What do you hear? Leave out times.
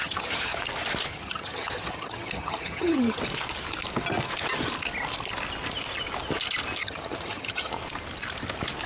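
Several people eating noodles with chopsticks: slurping and chewing, with many short, irregular smacks and clicks.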